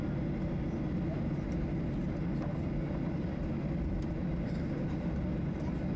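Cabin noise inside a Boeing 737-800 taxiing: its CFM56 jet engines running at low taxi power, heard as a steady low drone with no rise in thrust.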